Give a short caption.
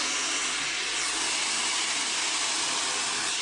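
Handheld hair dryer blowing, a steady rush of air that swells and eases a little as it is moved through the hair.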